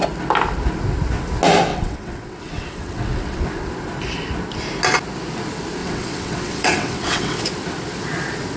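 Steel serving spoon clinking and scraping against a plate as rice is dished out, a few separate sharp clinks with the loudest about one and a half seconds in.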